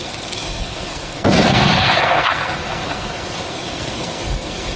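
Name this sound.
rifle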